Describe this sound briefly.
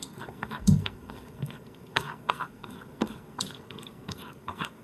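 Pastry brush spreading melted butter over freshly baked milk rolls: irregular soft, sticky clicks and light brushing strokes on the crust.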